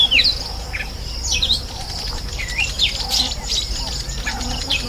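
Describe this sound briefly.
Bush ambience: a steady high-pitched insect drone with many short bird chirps scattered throughout.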